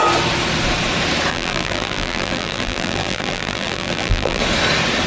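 Minced garlic frying in hot oil in a wok: a steady sizzle. A short loud sound comes right at the start, and a brief knock about four seconds in.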